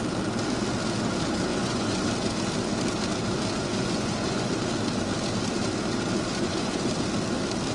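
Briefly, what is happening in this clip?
Steady drone of a Cessna P210 Silver Eagle's turboprop engine and propeller, mixed with airflow noise, heard from inside the cockpit in flight.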